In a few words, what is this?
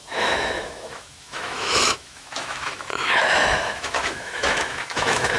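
breathing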